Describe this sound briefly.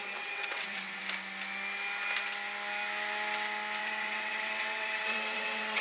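Electric juicer motor running with a steady pitched hum as produce is pressed down its feed chute.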